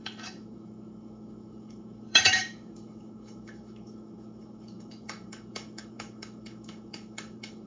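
Metal spoon tapping and scraping in a glass bowl of mashed ripe plantain dough, with one loud clink of spoon against the bowl about two seconds in. Then a quick run of light slaps as a ball of the dough is patted flat between the palms.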